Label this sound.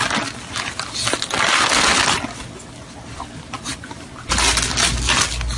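wrapping paper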